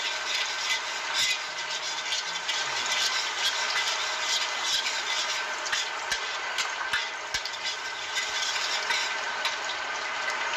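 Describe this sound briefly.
Minced garlic sizzling in hot oil in a stainless steel wok, being fried until fragrant. A metal spoon stirs it, scraping and clicking against the pan throughout.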